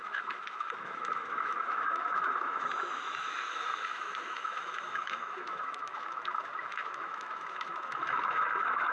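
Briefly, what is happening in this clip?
Scuba diver's regulator breathing, picked up underwater.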